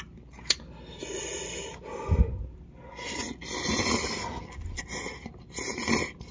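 A person slurping instant ramyeon noodles from a cup with wooden chopsticks: three long, airy slurps.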